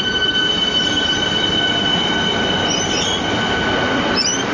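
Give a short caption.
Siemens Nexas electric suburban trains running through the station: a loud rumble of wheels on rail.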